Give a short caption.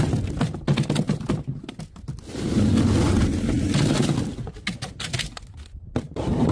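Plastic drink bottles tumbling down steps: several bursts of rapid clattering knocks and thuds as they bounce and hit the treads.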